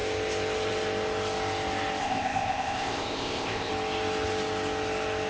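A motor running with a steady hum made of several fixed tones, over a noisy background hiss.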